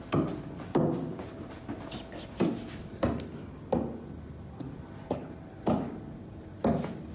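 A series of sharp knocks, about eight at uneven intervals, each dying away quickly.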